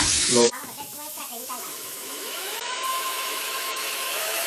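Shrimp frying in butter and oil in a stainless steel skillet, a steady sizzle.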